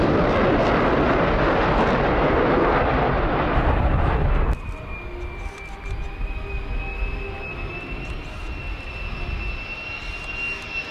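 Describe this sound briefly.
A Lockheed Martin F-35A's single Pratt & Whitney F135 turbofan passing low overhead.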